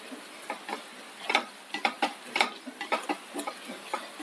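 Wooden spatula stirring and scraping grated coconut, shallots and chillies frying in coconut oil in a non-stick pan, with irregular taps and scrapes over a steady sizzle. A cluster of louder scrapes comes midway. The coconut is being roasted brown on low heat.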